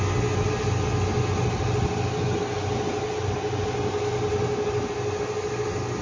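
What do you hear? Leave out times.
Twin 200 hp outboard motors running steadily at speed, a constant engine drone over the rush of wind and water as the boat planes.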